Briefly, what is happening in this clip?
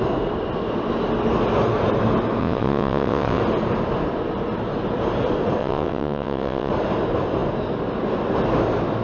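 New York City subway train running along the platform, its wheels rumbling on the rails under a whine that rises in pitch early on, as when the train is pulling out.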